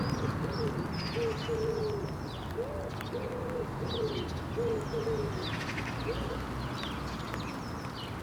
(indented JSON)
{
  "title": "Contención Island Day 65 outer north - Walking to the sounds of Contención Island Day 65 Wednesday March 10th",
  "date": "2021-03-10 09:17:00",
  "description": "The Poplars High Street Salters Road Elsdon Road Henry Street Hedley Terrace\nTucked into the laurel\nas the rain begins\nto the chat of sparrows\nOn the seventh floor\nworkmen shout\nas they hand down planks\nOn a far skyline\njackdaws dot and shuffle",
  "latitude": "55.01",
  "longitude": "-1.62",
  "altitude": "64",
  "timezone": "Europe/London"
}